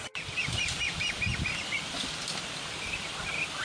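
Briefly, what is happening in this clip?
A flock of penned ducks being fed, calling and flapping.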